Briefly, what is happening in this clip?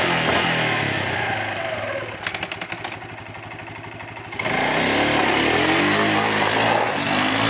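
Small ATV engine revving and running under way, its pitch rising and falling.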